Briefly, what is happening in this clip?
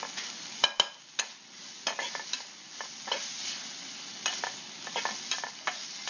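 Metal spatula scraping and clacking against a metal frying pan in quick, irregular strokes as minced chicken in curry paste is stir-fried, over a steady sizzle. The pan is nearly dry, as for a dry-fried kua kling.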